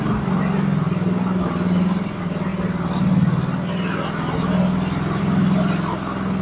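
Motorcycle engine running at low speed, its pitch rising and falling a little with the throttle while riding slowly.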